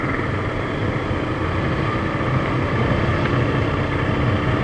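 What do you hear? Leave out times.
Motorcycle running steadily under way, its engine mixed with wind and road noise as heard from on the bike.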